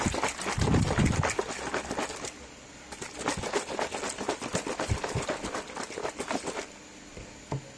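A plastic G Fuel shaker cup with energy drink powder inside being shaken hard: a fast, uneven rattle of knocks that pauses briefly, runs again and stops, then one knock as the cup is set down on the counter.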